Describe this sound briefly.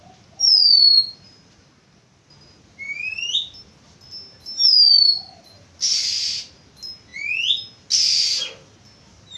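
Oriental magpie-robin singing.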